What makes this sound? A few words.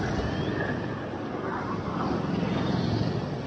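motorcycle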